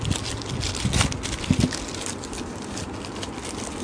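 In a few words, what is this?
plastic bag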